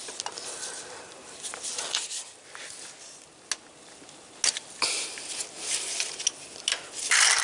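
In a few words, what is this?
cordless ratchet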